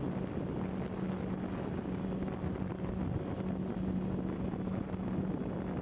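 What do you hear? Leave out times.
Multirotor drone's motors and propellers buzzing steadily in flight.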